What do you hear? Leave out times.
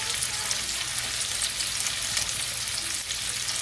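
Chicken and vegetables sizzling steadily in a frying pan on a gas burner, with a fine continuous crackle.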